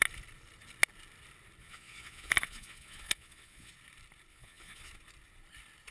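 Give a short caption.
Mountain bike riding down a dirt trail: a steady rumble of tyres and wind on the camera, broken by sharp clunks and rattles of the bike over bumps.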